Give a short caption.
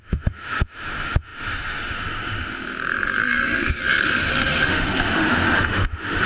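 Motocross bike engine revving up and down as it rides a dirt track, heard through a helmet camera's case with wind noise. The sound keeps cutting out for short moments.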